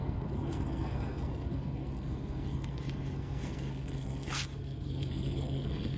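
Conventional casting reel cranked steadily as a small catfish is reeled in, with a faint high whine from the reel and a sharp scrape about four and a half seconds in, over a steady low drone.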